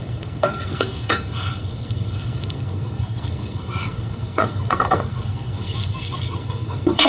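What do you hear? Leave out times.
A spoon stirring apples cooking in a pot.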